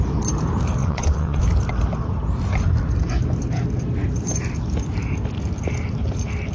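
Dog panting with soft, even breaths about twice a second, over a steady low rumble.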